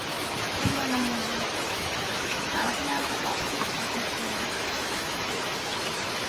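Steady rush of flowing water, an even hiss with no break, with a short faint murmur of a voice about half a second in.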